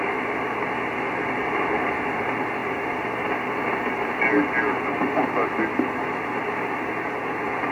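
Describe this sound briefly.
Kenwood TS-950SDX HF transceiver receiving an idle upper-sideband aeronautical channel: a steady hiss of shortwave static, cut off above the voice range by the receiver's narrow filter.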